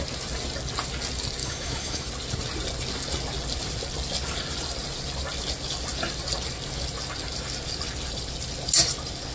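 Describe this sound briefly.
A metal fork scraping and clinking lightly in a skillet of cooking chicken pieces, over a faint steady hiss of cooking.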